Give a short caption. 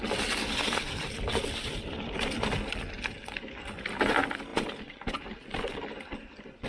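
Mountain bike riding down a trail deep in dry fallen leaves: the tyres crunch and rustle through the leaves, with frequent sharp knocks and rattles as the bike goes over rough ground.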